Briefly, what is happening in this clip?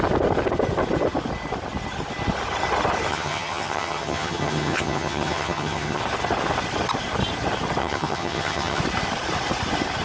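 Vehicle driving along a road: steady engine and road noise.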